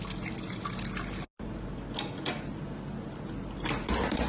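Melted slush pouring from a slush machine's open dispensing tap into the drip tray, a steady stream of liquid. A couple of small plastic clicks, then a louder clatter about four seconds in as the clear plastic tap cylinder is handled.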